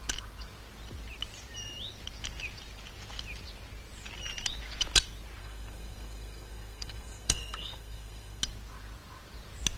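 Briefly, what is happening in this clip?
Small birds chirping in woodland.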